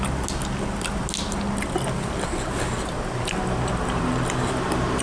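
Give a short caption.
A person chewing food close to the microphone, with scattered crisp crunches and clicks over a steady low hum.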